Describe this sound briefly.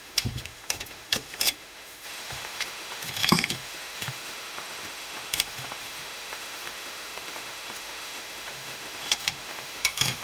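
Irregular metallic clinks and knocks from hand-tool work.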